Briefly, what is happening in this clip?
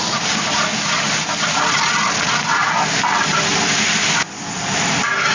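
Sliced shallots and green chillies frying in hot coconut oil in a large uruli, a steady sizzle as a ladle turns them over.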